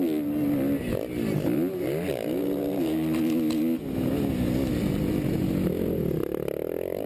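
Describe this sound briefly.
Motocross bike engine at racing speed, revving hard and dropping back again and again as the rider works through corners and a jump, heard from a camera mounted on the bike.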